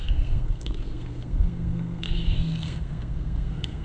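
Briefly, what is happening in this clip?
Close-miked chewing of a mouthful of instant noodles, with many small sharp mouth clicks, over a low steady hum.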